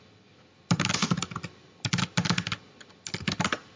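Typing on a computer keyboard: three short runs of keystrokes with brief pauses between them.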